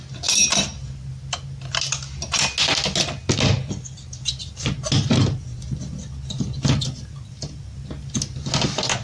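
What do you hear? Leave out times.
Cutting pliers snipping and prying at copper coil leads inside a thin sheet-metal box, with irregular sharp metallic clicks, snips and clinks, over a low steady hum.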